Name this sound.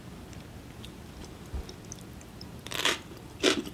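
chewing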